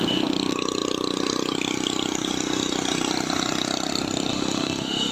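Motorcycle engine running steadily under way, heard from the riding bike, with a thin high whine that comes in briefly near the start and again near the end.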